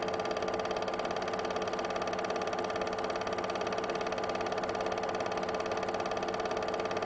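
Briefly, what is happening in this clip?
Steady mechanical running of an 8mm film projector, a constant whirr with several fixed tones that never changes.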